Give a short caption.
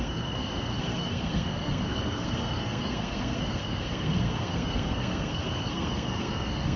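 Crickets chirping on a summer night: a steady high trill with evenly repeating pulsed chirps above it, faint, over a low, even background noise.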